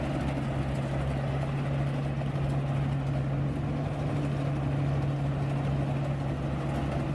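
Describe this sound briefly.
Yanmar AW70V combine harvester's diesel engine running steadily with a constant low hum while harvesting, its threshing machinery turning.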